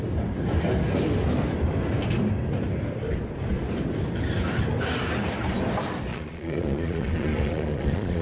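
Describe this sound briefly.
Freight train cars rolling past close by: a steady rumble of steel wheels on rail.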